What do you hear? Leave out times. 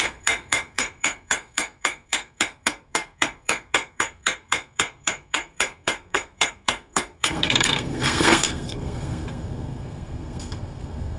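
Hand hammer striking hot steel on an anvil while forging a small leaf.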